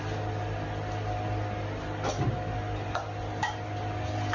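A steady machine hum, with a few light clicks and knocks of kitchenware as a plastic bowl and pots are handled at the stove.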